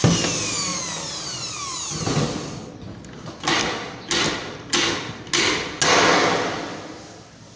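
Sheet-metal gutter being worked with hand tools at its outlet hole: a series of sharp metallic knocks, about five in quick succession around the middle, each leaving the sheet ringing. At the start the flexed sheet gives off a wavering ring that falls in pitch.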